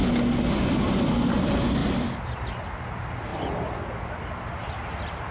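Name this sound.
aircraft engine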